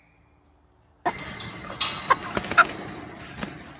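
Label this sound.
chickens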